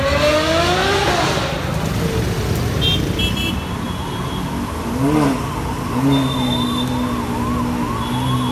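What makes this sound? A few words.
car engine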